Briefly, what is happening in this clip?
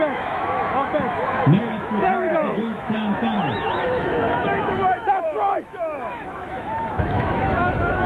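Football crowd chattering: many voices talking at once in the stands, with no single voice clear.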